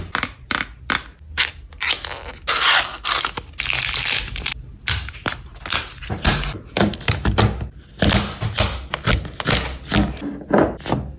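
Kitchen prep on a plastic cutting board. A foil chocolate wrapper is crinkled and torn open, then a knife chops a bar of chocolate with a run of sharp strokes.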